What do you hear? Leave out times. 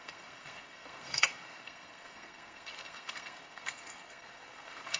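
Metal parts clinking and knocking as a two-stroke moped cylinder and a steel plate are handled and set down among nuts and tools: a dozen or so sharp strikes at irregular intervals, each with a short ring.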